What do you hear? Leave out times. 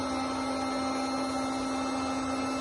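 Corded electric air pump running at a steady pitch, blowing air through an adapter into an air bed's valve to inflate it.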